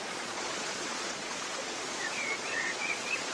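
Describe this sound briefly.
Steady rush of flowing water.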